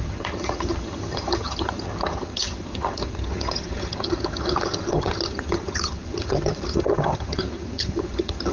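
Close-up chewing of a mouthful of chilli cheese fries: irregular wet chews and mouth smacks, with short sharp clicks scattered through.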